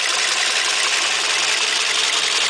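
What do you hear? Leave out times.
Warmed-up Toyota 2NZ-FE 1.3-litre VVT-i inline-four idling steadily, heard close in the engine bay, with a fast light ticking in its sound. A Toyota mechanic judged this noise normal for the engine.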